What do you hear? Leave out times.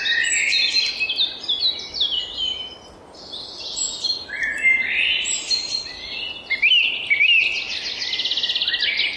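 Several songbirds singing together in a chorus of quick trills, short sweeping chirps and whistled notes.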